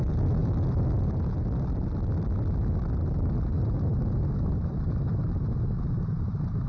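NASA's Space Launch System rocket lifting off with its four core-stage engines and two solid rocket boosters firing: a steady, deep rumble.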